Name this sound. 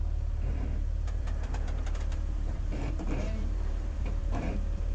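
vehicle engine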